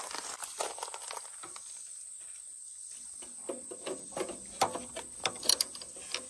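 Light scuffs, a pause, then from about halfway a run of irregular small metal clicks and knocks as a carburetor is handled and fitted against the intake of a Power King garden tractor's engine.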